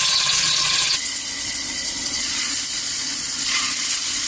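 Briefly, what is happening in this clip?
Masala-marinated chicken pieces sizzling as they go into hot sunflower oil in a non-stick wok.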